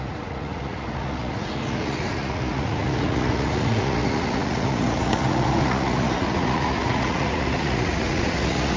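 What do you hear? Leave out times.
Heavy diesel tractor-trailers hauling railcars pass close by in road traffic, their engines running under load and swelling as they go past.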